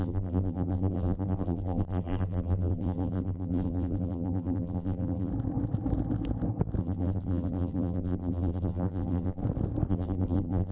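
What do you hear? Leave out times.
Steady rush of wind and road noise on a bike-mounted action camera's microphone while riding at speed.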